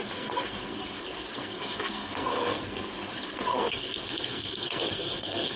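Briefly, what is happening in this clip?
Sliced onions frying in hot oil in a large metal karahi, sizzling as they cook toward golden brown, while a metal slotted spoon stirs and scrapes them with scattered clinks and knocks against the pan.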